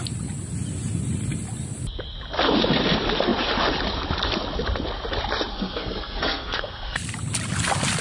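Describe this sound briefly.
Hooked snakehead thrashing at the surface of shallow swamp water.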